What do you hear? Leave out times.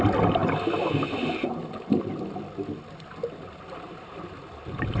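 Scuba regulator exhaust bubbles.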